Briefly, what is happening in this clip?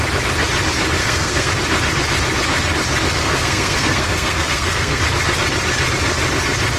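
Bowling alley pinsetter machinery running, a steady low mechanical drone.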